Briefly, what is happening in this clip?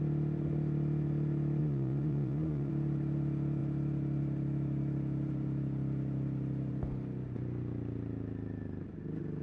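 Ducati Hyperstrada's 821 cc L-twin engine running steadily under way.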